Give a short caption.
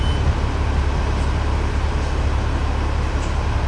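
Hong Kong double-decker tram in motion: a steady low rumble with a few faint clicks.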